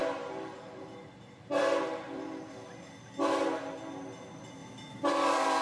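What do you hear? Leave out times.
CSX freight locomotive sounding its multi-note air horn for a grade crossing.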